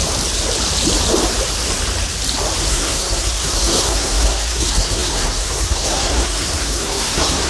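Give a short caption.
Small wind-driven waves on a lake lapping and splashing at the shore.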